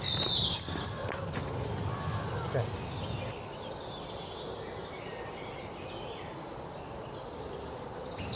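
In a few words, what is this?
birds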